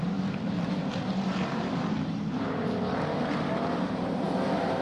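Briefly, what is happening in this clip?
A pack of hobby stock dirt-track race cars running together on the oval, many engines blending into one steady drone that swells louder and fades as the pack passes close.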